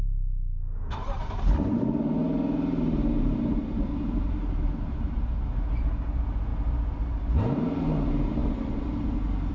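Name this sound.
car engine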